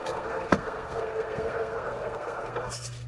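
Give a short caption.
Redcat Ascent RC rock crawler's Hobbywing SE 1800kv brushless motor and gear drivetrain whining at low crawling speed while its tires and chassis knock against rock.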